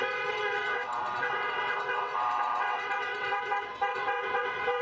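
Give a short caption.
Car horns honking almost without pause as a line of cars drives past, several horns sounding at once and overlapping.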